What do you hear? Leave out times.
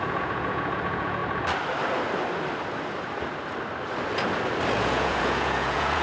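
Boat outboard motors and the engines of launch vehicles running amid splashing surf, the engine note rising and falling in places and changing abruptly several times.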